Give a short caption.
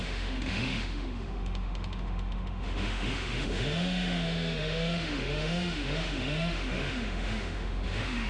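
Chainsaw cutting into the base of a tree.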